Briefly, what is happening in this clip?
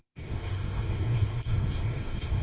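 Sticky date filling being rolled into balls by hand and set down on steel plates: a few light taps and clicks of fingers and food against steel over a steady low hum.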